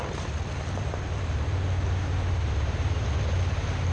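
Rushing whitewater of a river rapid with wind on the microphone, a steady low rumble; a couple of faint paddle splashes in the first second or so.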